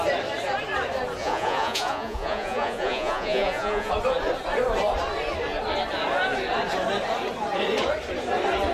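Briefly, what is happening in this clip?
Spectators' chatter at a local football ground: many overlapping voices talking steadily, none of them clear.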